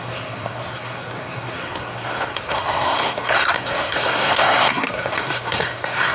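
Hobby knife cutting through 3 mm Depron foam sheet along a plastic ruler: scratchy scraping strokes with several sharp clicks, starting about two seconds in.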